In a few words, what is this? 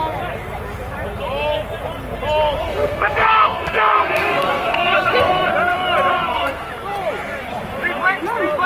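voices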